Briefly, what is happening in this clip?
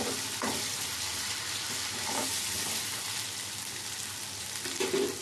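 Sliced onions and ginger-garlic paste sizzling in hot oil in an aluminium kadhai.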